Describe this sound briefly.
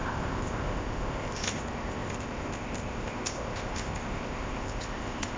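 A person quietly chewing food close to the microphone, with faint, irregular wet mouth clicks and smacks.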